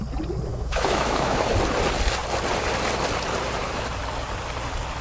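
Well water bursting out of a metal elbow discharge pipe about a second in, then gushing steadily into the canal water. It is a weak stream: the well's flow, about 500 gallons per minute, is now split between two outlets and cut roughly in half.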